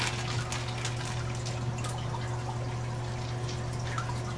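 Water faintly dripping and trickling into a small glass aquarium as wet macroalgae is lifted out of its bag above it, over a steady low hum.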